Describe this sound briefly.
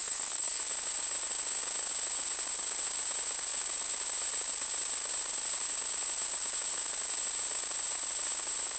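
Steady static hiss with a constant high-pitched whine, unchanging throughout: noise on the audio channel of an analog 1.2 GHz FPV video link rather than any sound from the plane, since it does not change when the motor is throttled off.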